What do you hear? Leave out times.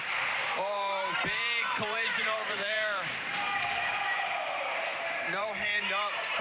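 Ice hockey play in an echoing indoor rink.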